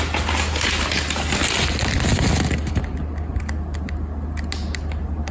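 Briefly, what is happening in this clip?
Rustling and crinkling of paper and cardboard as shoes are handled in a cardboard box and a creased paper invoice is pulled out and unfolded.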